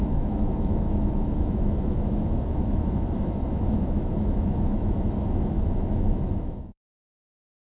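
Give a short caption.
Steady low rumble of a car being driven on city streets, heard from inside the cabin: engine and tyre noise.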